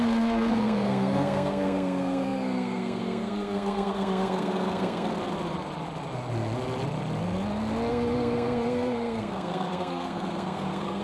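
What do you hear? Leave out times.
FPV quadcopter's electric motors and propellers buzzing in flight, the pitch rising and falling constantly with the throttle.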